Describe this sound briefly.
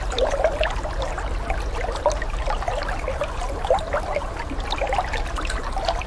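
Aquarium water trickling and splashing where the filter's return stream breaks the surface: a steady, irregular patter of small splashes.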